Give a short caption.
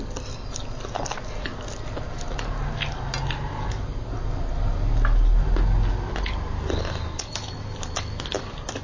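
Close-miked eating: biting and chewing fried chicken feet and instant noodles, with many short, sharp crunches and clicks and the occasional tap of cutlery on plates.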